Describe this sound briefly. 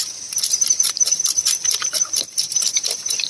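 A fish being scaled and cleaned with a knife at the water's edge: irregular scraping clicks of the blade on the scales, mixed with splashing and dripping as the fish is dipped and rinsed in the river.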